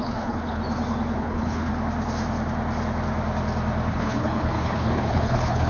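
A moored narrowboat's engine running steadily with a low, even hum, growing slightly louder about halfway through.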